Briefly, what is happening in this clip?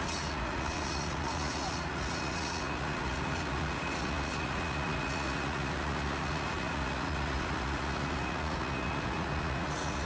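Loud, steady ship's engine-room machinery noise with a steady hum.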